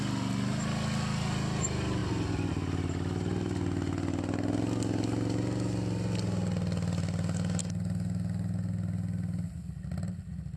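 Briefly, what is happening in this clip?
ATV engine pulling at low speed on rough trail, its pitch rising and falling with the throttle.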